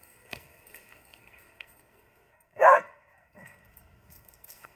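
A small dog barking once, a single short bark about three seconds in.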